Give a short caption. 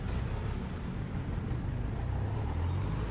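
Street traffic: motorcycle and tricycle engines running, with a steady low rumble.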